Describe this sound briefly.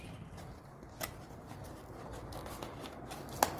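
A small cardboard box and its packaging being handled and opened: rustling and scraping with scattered sharp clicks.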